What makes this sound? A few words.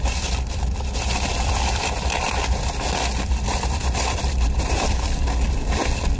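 packaging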